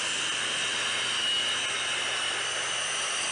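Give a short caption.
Circular saw cutting a long board in two passes.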